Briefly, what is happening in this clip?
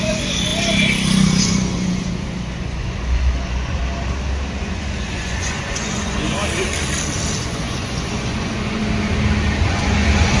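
Street ambience with a steady low motor rumble.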